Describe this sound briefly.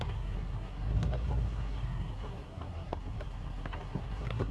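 Range Rover Sport's engine pulling in low range as it crawls over rocks, its low drone rising and falling in several swells. Stones and gravel crack and crunch under the tyres in short sharp ticks.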